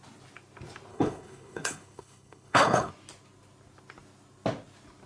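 Kitchen crockery and utensils being handled and set down: four separate knocks and clinks, the loudest near the middle.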